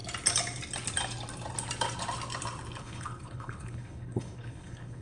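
Coffee poured from a stainless steel thermal carafe into a tall glass of ice cubes: a liquid pouring and splashing sound with a few sharp clinks of ice against glass. The pour is strongest in the first half and thins to a light trickle toward the end.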